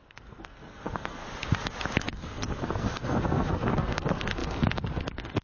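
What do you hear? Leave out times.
Heavy wind-driven rain in a thunderstorm, with strong gusts rushing over and buffeting the microphone in rising and falling surges. Several sudden brief drop-outs break the sound.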